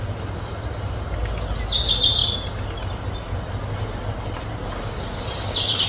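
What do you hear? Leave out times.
Birds singing.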